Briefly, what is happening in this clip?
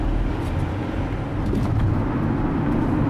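Steady engine and road rumble inside a moving Ford van's cabin.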